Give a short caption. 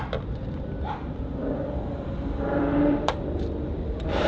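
Braided fishing line sawing back and forth behind chrome trunk-lid emblem letters, cutting through the adhesive: scattered small clicks and ticks.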